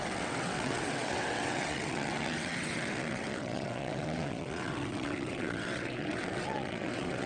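Dirt bike engines racing, revving up and down with the throttle as the bikes go through the turns.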